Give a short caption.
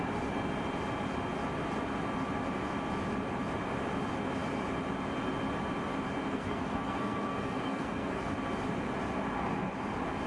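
Meitetsu 3100 series electric train running at a steady speed, heard from inside the car: a continuous rumble of wheels on rail with a steady whine of a few notes from the traction motors and gearing.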